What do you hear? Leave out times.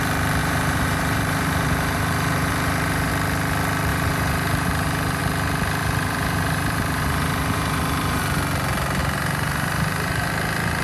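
MEP-831A military generator's single-cylinder diesel engine running steadily under load.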